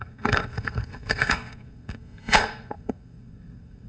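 A handful of sharp, irregular clicks and pops with near silence between them, the loudest about two seconds in.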